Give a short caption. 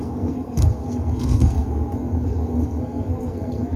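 Steady low hum from a running appliance, with scattered small clicks and taps of fingers handling food and plates while eating.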